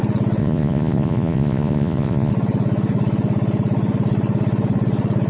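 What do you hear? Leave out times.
Engine of a motorized outrigger boat (bangka) running steadily at a constant speed while under way.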